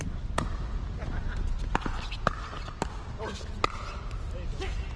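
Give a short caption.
Pickleball paddles hitting a plastic pickleball in rallies.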